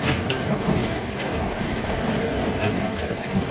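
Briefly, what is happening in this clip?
Manx Electric Railway tram 20 running along the line, heard from inside its wooden saloon: a steady rumble and hum with frequent clicks from the wheels over the rail joints.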